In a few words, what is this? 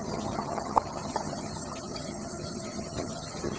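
hum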